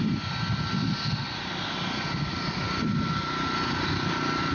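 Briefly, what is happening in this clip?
Boeing 737 MAX 8's CFM LEAP-1B turbofan engines at low taxi power as the jet rolls toward the listener: a steady high whine over a rushing hum, growing louder as it nears.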